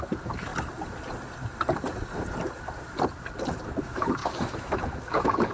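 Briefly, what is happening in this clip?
Water slapping and knocking against the hull of a small fishing boat as it rocks, a continuous run of irregular knocks over a steady wash, with wind on the microphone.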